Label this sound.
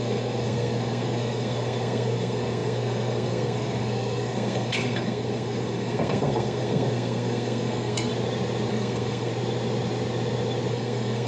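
tongs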